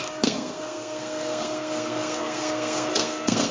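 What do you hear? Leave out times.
Metal spatula scraping and clanking against a wok as fried rice is stir-fried and tossed, over the steady noise of a gas wok burner and a constant hum.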